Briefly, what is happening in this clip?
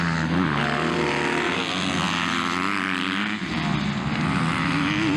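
Motocross bike engines in an MX2 race, revving up and dropping off again and again as the bikes take the track, with two or more engines overlapping at different pitches.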